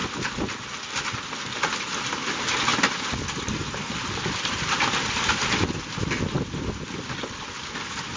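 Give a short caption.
Hail mixed with heavy rain pelting down: a dense, constant patter of countless small impacts, swelling and easing in loudness as the storm gusts.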